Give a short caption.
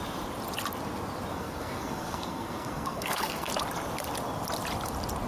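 Lake water splashing and sloshing in the shallows as a large tench is released and swims off: a few short splashes.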